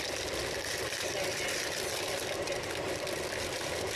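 Steady noise of a running car heard inside its cabin, with short crinkles of a clear plastic wrapper being handled close by.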